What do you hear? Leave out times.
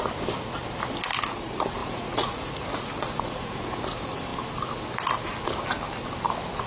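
Close-miked mouth sounds of a person eating mousse cake: soft chewing with scattered sharp, irregular wet clicks and smacks, over a faint steady hum.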